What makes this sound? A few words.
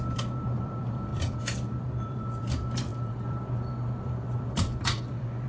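ceiling fan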